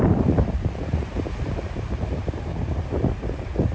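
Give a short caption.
Wind buffeting the microphone in irregular gusts, with water lapping underneath.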